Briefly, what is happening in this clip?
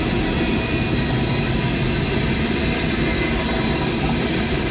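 Freight train of tank cars and boxcars rolling past: a steady, unbroken noise of steel wheels running on the rails.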